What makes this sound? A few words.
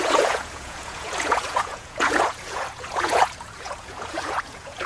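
water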